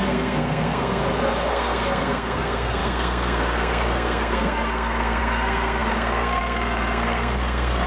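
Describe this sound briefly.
Kioti 35-horsepower compact tractor's diesel engine running steadily while its front-end loader bucket is raised and lowered.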